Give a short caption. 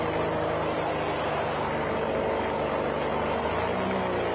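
Swamp buggy engine running under load as the buggy moves off.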